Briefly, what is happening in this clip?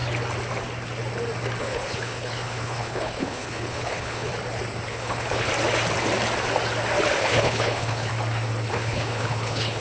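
Water rushing and lapping along a dam's concrete piers, an even hiss, with a steady low hum underneath.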